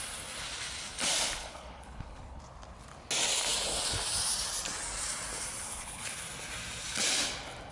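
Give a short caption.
Four Nico Kobalt Bombetten mini fire pots going off one after another.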